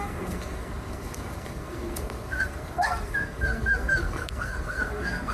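Puppies whimpering and whining in a rapid string of short, high-pitched calls as they jostle to nurse from their mother, with a sharper rising yelp about three seconds in. The calls begin about halfway through.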